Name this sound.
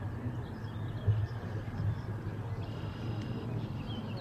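outdoor ambience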